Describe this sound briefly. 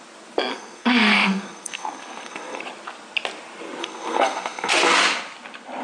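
Close-up mouth sounds of a person eating cheesy deep dish pizza.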